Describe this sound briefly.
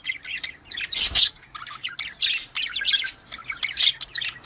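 Budgerigar chatter: a dense, unbroken run of rapid chirps, warbles and squawks, the calls played to bring budgies into breeding condition.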